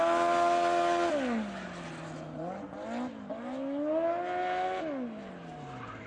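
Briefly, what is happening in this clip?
Engine of a small winged open-wheel autocross car running through a cone course.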